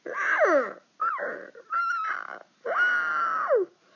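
A person's voice making creature calls for the toys: four squawk-like cries, each falling in pitch, the last one long and held before it drops away near the end.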